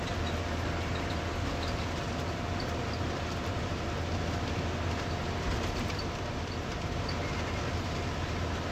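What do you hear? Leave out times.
Engine and road noise inside a moving bus: a steady low drone under an even rush of tyres and wind, with faint clicks and rattles now and then.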